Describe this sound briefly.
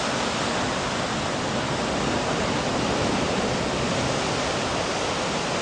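Pacific surf breaking and washing over coastal rocks: a loud, steady rushing of water that swells gently now and then.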